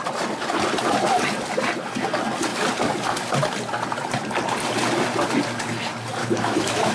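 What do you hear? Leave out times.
Water splashing and sloshing in a small plastic kiddie pool as two dogs wade and paddle about in it.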